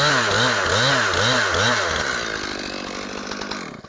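Gas chainsaw cross-cutting a cherry log. The engine pitch rises and falls about twice a second as the chain works through the wood, then holds steady and lower before dying away near the end.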